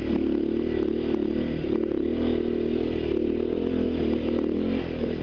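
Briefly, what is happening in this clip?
Honda dirt bike engine running under load on a rough trail, its pitch rising and falling with the throttle.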